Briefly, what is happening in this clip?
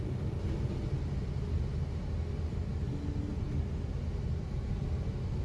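Steady low rumble of a car's engine and tyres heard from inside the cabin while driving.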